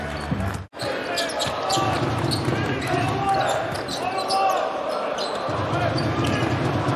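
Basketball bouncing on the hardwood court during play, over arena crowd noise and voices. The sound drops out briefly about a second in.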